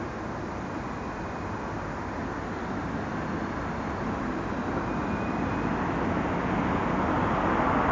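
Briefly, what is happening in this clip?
Small electric coaxial RC helicopter (Esky Big Lama) whirring in flight.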